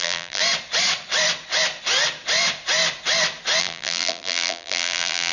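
Cordless drill boring out the pin hole of a classic Mini door hinge casting. The trigger is pulsed in short bursts, about two or three a second, each a brief rising whine. About four and a half seconds in, it is held on for steady drilling.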